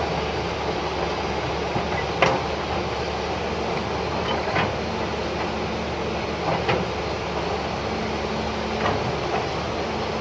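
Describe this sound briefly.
Caterpillar hydraulic excavator's diesel engine running steadily while it works, over rushing river water.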